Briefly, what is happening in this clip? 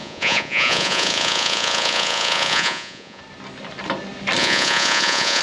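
A few metal clinks as bolts are started by hand.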